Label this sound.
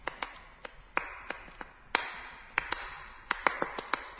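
clicks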